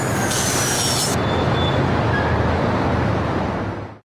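City street traffic ambience: a steady low rumble of passing vehicles, with a short hiss about half a second in. The sound is cut off suddenly at the end.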